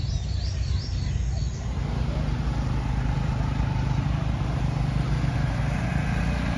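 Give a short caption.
Rural outdoor ambience: many short bird chirps over a thin, steady insect tone.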